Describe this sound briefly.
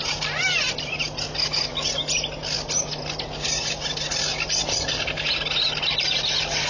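Many birds chirping and calling over one another in a dense, busy chorus, with insect sounds mixed in, over a faint steady low hum.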